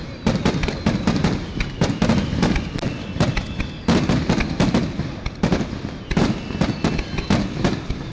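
Fireworks display: aerial shells bursting in a dense, irregular barrage of loud, sharp bangs, several a second, over a continuous low rumble.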